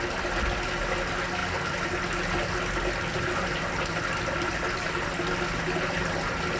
Lavoir Saint Léonard Honfleur (B2)
Lavoir Saint Léonard à Honfleur (Calvados)